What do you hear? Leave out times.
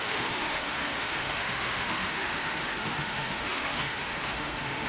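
Prewar Lionel electric toy trains running on tinplate track: a steady rattling clatter of wheels and motors with a few light clicks.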